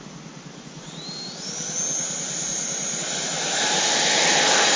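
Twin 64 mm electric ducted fans of a Freewing F-14 Tomcat RC jet spooling up for the takeoff run. A high whine starts about a second in and climbs in pitch over the next three seconds, over a rushing hiss that grows steadily louder toward the end.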